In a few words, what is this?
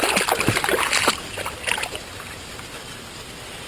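dog splashing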